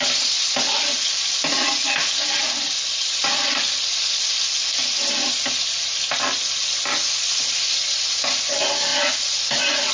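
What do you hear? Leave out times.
Beef burger patties sizzling as they fry on a stovetop griddle pan, a steady hiss broken by frequent short clicks and scrapes against the pan as they are handled.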